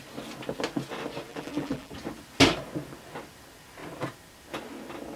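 The plastic slide-on extension table of a Bernina B 780 sewing machine being unclipped, lifted off and set aside: a few light clicks and knocks, the sharpest about two and a half seconds in.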